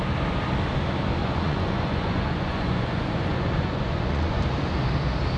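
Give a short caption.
Steady airport ramp noise from engines running, an even hiss with a constant low hum underneath.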